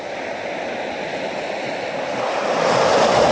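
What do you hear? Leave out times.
Small waves breaking and washing up a sandy beach.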